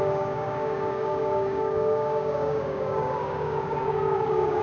Alarm horn attention bombardier aircraft nuclear ww2 raid siren
Recording of civil air-raid defense signal siren during test run. Recorder DR100 mk3.
air, air-raid, airhorn, alarm, civil, defense, disaster, emergency, federal, horn, hurricane, nuclear, raid, signal, siren, test, tornado, tsunami, warning, ww2